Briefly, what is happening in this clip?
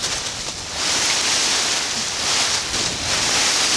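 Dry fallen leaves rustling and crunching as a body is dragged across the leaf-covered forest floor, a rough noise that swells and eases in waves.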